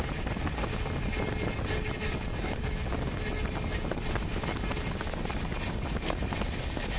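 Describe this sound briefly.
Steady rumble of a moving train with wind buffeting the microphone.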